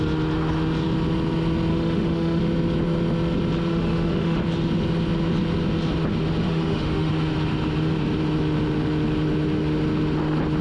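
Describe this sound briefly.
Suzuki GSX-R600 inline-four motorcycle engine running at nearly steady revs while riding, its pitch drifting slightly down and back up, with wind rush over the microphone.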